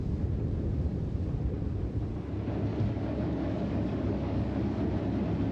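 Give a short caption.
Honda outboard motor running with the boat under way.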